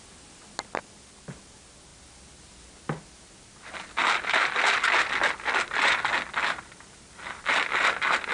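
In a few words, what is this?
coolant reservoir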